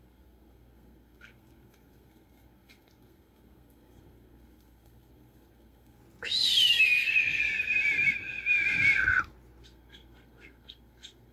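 A conure's drawn-out whistling call of about three seconds, starting about halfway through with a short fall in pitch and then held nearly steady. Before it, only faint scattered clicks.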